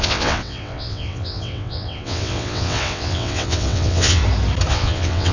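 Plastic noodle packet crinkling briefly, then a high chirp repeating about twice a second. After that comes a steady low rumble from a pot of water heating on a gas stove, with light knocks as dried flat rice noodles are lowered in and moved with tongs.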